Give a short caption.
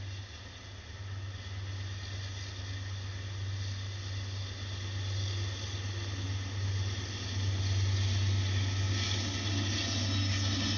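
Slow-moving freight train of autorack cars rolling past, with the low drone of a diesel locomotive, the train's mid-train distributed power unit, growing steadily louder as it approaches.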